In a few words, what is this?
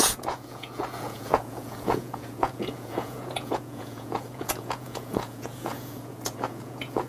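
chewing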